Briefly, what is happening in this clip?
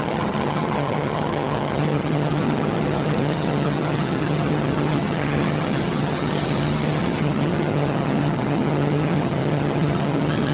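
Loud, steady assembly-line machinery noise that changes abruptly a few times.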